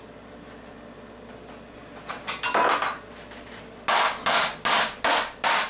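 Metal cake pan being banged: a few light knocks, then about three and a half seconds in six sharp strikes in quick succession, to knock the baked cake loose from the pan.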